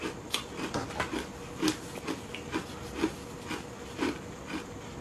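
Close-miked chewing of a mouthful of shaved ice, with irregular crisp crunches about two to three a second.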